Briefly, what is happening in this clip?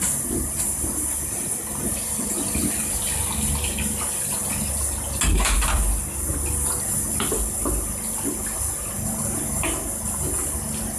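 Thick tomato sauce simmering in a frying pan, stirred and scraped with a wooden spatula, with a steady faint hum underneath.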